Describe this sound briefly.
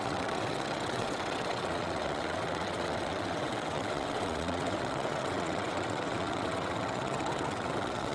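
Fishing boat's engine running steadily while the boat is under way, a constant, unchanging drone.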